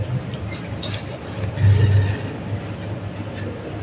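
Elevator car travelling between floors: a steady low hum from the ride, swelling briefly about two seconds in.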